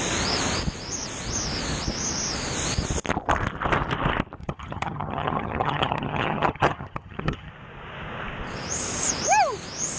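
Whitewater of a flood-stage river rapid rushing and crashing around a kayaker's helmet camera. In the middle the camera is swamped and goes under, so the rush turns muffled and breaks up into knocks and dropouts. Near the end a short falling cry sounds over the water.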